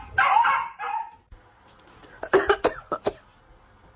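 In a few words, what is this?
dog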